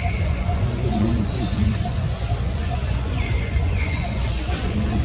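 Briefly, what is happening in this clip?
Steady high-pitched drone of forest insects such as cicadas or crickets.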